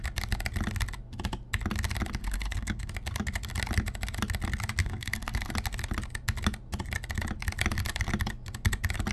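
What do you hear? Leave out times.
Continuous fast typing on an NK65 mechanical keyboard with Kailh BOX Mute Jade switches, a silent clicky switch giving a muted click on each keystroke.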